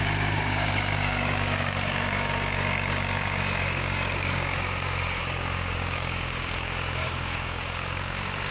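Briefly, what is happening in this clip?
Swaraj 963 FE tractor's diesel engine running steadily as the tractor pulls a cultivator across the field. It fades gradually as the tractor moves away.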